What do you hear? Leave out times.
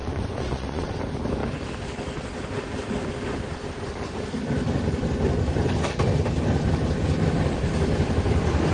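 Passenger train running, heard at an open carriage door.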